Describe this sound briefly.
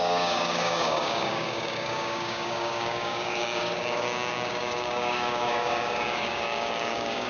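Engine and propeller of a large-scale radio-controlled J3 Cub float plane flying past.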